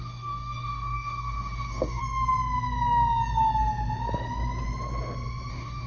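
Fire engine siren on a slow wail: one long tone that falls in pitch for about four seconds, then rises again.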